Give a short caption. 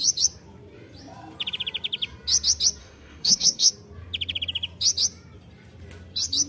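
Male kolibri ninja, a Leptocoma sunbird, singing.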